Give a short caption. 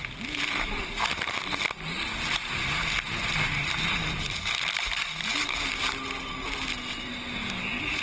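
Racing jet ski's engine running hard, its pitch wavering up and down with the throttle, under a constant rush of wind and spray on the helmet-mounted microphone.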